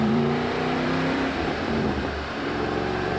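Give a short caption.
Ford Mustang GT California Special's 4.6-litre V8 on a chassis dyno doing a power run. Its pitch rises and drops several times.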